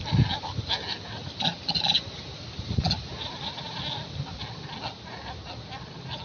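Short, high animal cries among scattered knocks and rustles; the loudest cry comes a little after one and a half seconds in, followed by a dull knock.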